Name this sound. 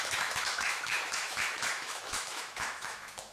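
applause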